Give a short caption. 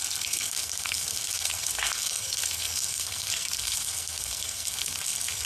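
Oil sizzling steadily around a whole fish shallow-frying in a nonstick pan, with scattered small pops and crackles.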